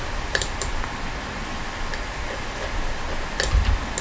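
Computer mouse clicking: a pair of quick clicks about half a second in and another pair near the end, over a faint low hum.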